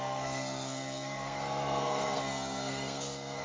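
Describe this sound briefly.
Backpack brush cutter's small petrol engine running at high revs while its blade cuts through weeds.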